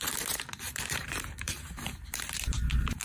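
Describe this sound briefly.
Clear plastic packaging crinkling as hands handle and fold it, a dense run of irregular crackles.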